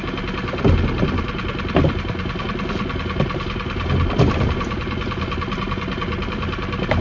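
Small fishing boat's engine idling steadily, with a few short knocks over it.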